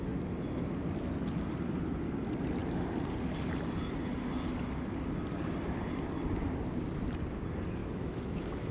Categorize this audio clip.
Soundscapes > Urban